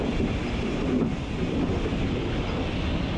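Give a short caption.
Steam train moving along the platform, heard from just behind its 0-6-0 tank locomotive: a steady rumble of the moving train, with wind on the microphone.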